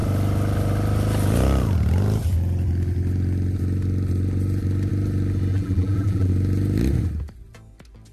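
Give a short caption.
Chinese 250cc single-cylinder ATV engine running as the quad is ridden, its pitch rising and falling several times with the throttle.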